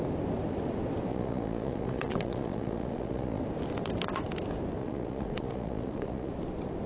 Lithuania, Utena, tree in ice
an alder tree with its roots frozen in icy ground